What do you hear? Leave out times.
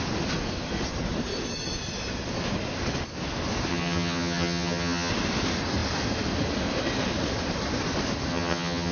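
BNSF intermodal freight train's double-stack container and trailer cars rolling past, their steel wheels running steadily and loudly on the rails.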